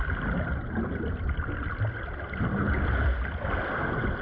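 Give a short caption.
Underwater sound picked up by a camera in open water: a loud, continuous low rumble and gurgling of moving water and bubbles.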